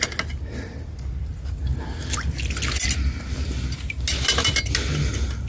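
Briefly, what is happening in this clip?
Steel MB-750 foothold trap and its chain clinking as they are handled in shallow water, with water splashing and dripping.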